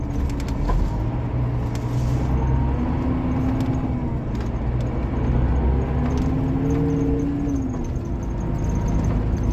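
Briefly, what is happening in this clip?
Scania K360IB bus's DC13 diesel engine running under way, its pitch rising and falling several times as the revs change, with many short rattles and clicks throughout.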